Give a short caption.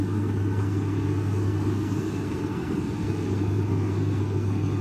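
Kubota combine harvester running steadily while cutting and threshing rice.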